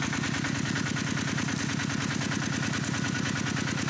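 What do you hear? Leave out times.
Single-cylinder diesel engine of a công nông farm truck running steadily at a fast, even thump.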